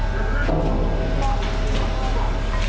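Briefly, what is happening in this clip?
Indistinct, muffled voices come and go over a steady loud noise with a low hum running under it.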